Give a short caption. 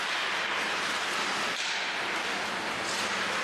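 Steady background noise of an ice rink during a hockey game.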